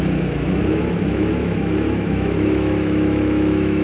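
Engine of a hydraulic boat lift running steadily, with a humming tone coming in a little after halfway.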